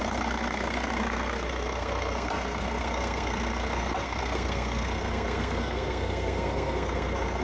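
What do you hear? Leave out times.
Mercedes-Benz MBE4000 inline-six diesel engine idling steadily.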